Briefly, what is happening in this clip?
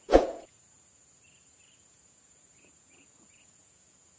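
Insects trilling: a steady high buzz with a faster pulsing trill above it, and scattered brief chirps.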